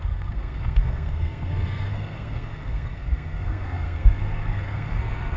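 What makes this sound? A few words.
wind noise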